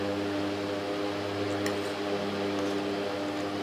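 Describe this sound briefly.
A steady electrical hum over a hiss.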